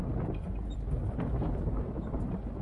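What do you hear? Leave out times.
Military-style jeep driving along a dirt track.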